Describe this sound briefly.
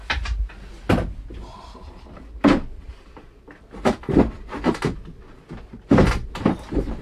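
Pine cupboard boards being pulled and worked apart by hand: a run of wooden knocks and clunks.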